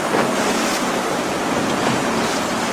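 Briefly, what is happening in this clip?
A small boat's motor running steadily under a constant wash of wind on the microphone and water, with repeated surges of hiss from surf breaking and spray.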